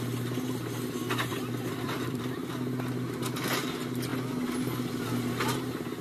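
Tata Hitachi EX130 excavator's diesel engine running at a steady working pitch as the machine swings its boom and bucket, with a few short knocks over the drone.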